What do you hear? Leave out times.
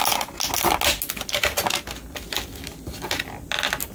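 Small hard plastic action-figure accessories clicking and tapping against each other and the fingers as they are handled, in quick irregular clicks, with a thin clear plastic bag crinkling now and then.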